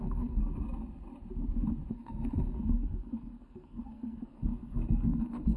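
Mountain bike ridden over rough, rocky trail ground, heard as an uneven low rumble with scattered knocks through the handlebar-mounted camera.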